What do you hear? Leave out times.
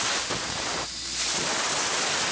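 CNC laser cutting machine cutting sheet steel.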